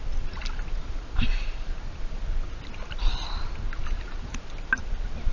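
Water sloshing and lapping against an action camera held right at the water's surface, with a heavy steady low rumble and a few small knocks.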